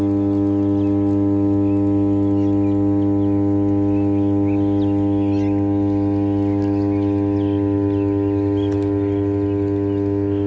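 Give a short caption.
100 MVA substation power transformers humming: a steady low electrical drone with a stack of higher overtones, the normal hum of energised transformer cores.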